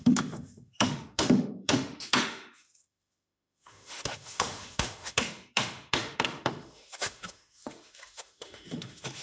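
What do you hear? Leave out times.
Hammer driving nails into the timber and plywood of a footing formwork box: runs of quick, sharp strikes with short pauses between them.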